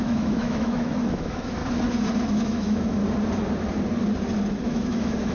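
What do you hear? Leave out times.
San Francisco cable car running along the street.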